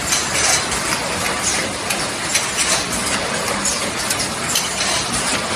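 Tin can making line running: a steady machine hiss with frequent, irregular metallic clicks and clinks as can bodies move along the conveyor and through the machinery.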